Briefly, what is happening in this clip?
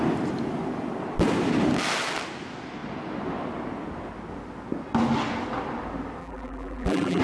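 A Wolf Howling 2-inch, 9-shot consumer firework cake firing.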